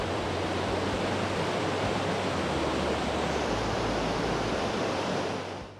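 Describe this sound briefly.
Waterfall pouring over a concrete weir into a pool: a steady rush of water with a strong flow.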